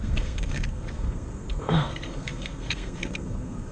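Fishing reel ticking irregularly as a hooked bass is fought and reeled in, over a low wind rumble on the microphone. A short grunt comes about two seconds in.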